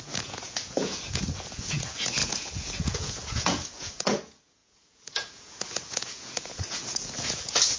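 Handling noise from a handheld phone being carried and swung around: rubbing, scraping and dull bumps against the microphone. The sound cuts out completely for about a second halfway through.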